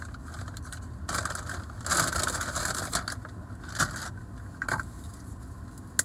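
Rustling and crinkling of fast-food packaging being handled, in two stretches of a second or so each, followed by a few short sharp clicks and taps over a low steady rumble.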